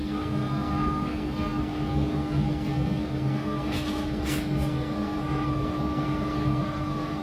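Steady hum of warehouse machinery, with short scraping swishes of green coffee beans being scooped: three close together about three and a half seconds in and one more at the end.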